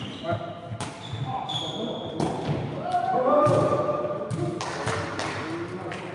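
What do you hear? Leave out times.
Sepak takraw play in a reverberant sports hall: a series of sharp thuds as the ball is kicked and hits the floor, at irregular intervals.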